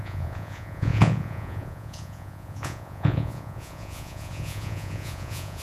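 A leather wallet being handled and rubbed while it is polished by hand, with two dull knocks as it is moved against the work surface, about a second in and again two seconds later, and light rubbing and ticking in between.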